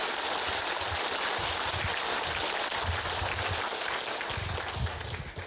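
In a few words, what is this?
applause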